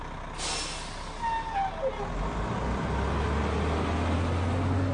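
Garbage truck. A short, sharp hiss comes about half a second in, then a falling whine about a second later. From about halfway the engine settles into a steady low running.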